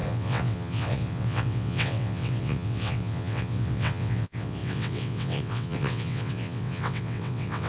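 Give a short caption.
Calico mother cat licking and chewing at her newborn kittens just after the birth: a stream of small wet clicks and crunches, over a steady low hum.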